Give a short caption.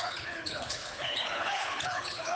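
Live basketball game sound in a school gymnasium: a ball dribbling and bouncing on the hardwood court, with players and spectators calling out and talking throughout, all echoing in the hall.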